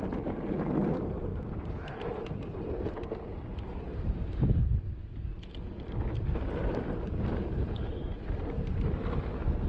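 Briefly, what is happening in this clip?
Wind buffeting the microphone over the rumble and rattle of a Giant Trance E+ electric mountain bike's tyres on a rough gravel and dirt track, with many small knocks as the bike rides over bumps.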